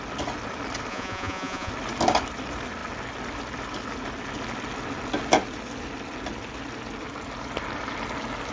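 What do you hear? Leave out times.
Clams and their sauce bubbling steadily in a hot frying pan under a heap of basil as the clams steam open, with a few sharp clicks now and then.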